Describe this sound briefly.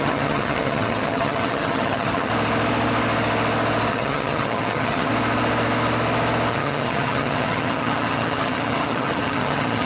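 Straight-piped 1978 Ford 460 big-block V8, with no mufflers, in a JetCraft jet boat run on its trailer.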